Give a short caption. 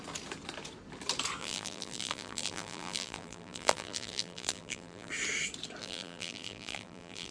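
Hard plastic parts of a Transformers Robots in Disguise Optimus Prime toy clicking and scraping as it is transformed by hand. The clicks come irregularly, with a few sharper snaps.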